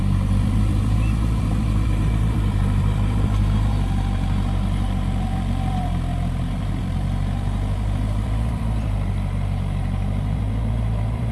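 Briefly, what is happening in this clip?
Swaraj 843 XM tractor's three-cylinder diesel engine running steadily while the tractor pulls a rotavator through flooded paddy mud. It grows slightly fainter as the tractor moves away.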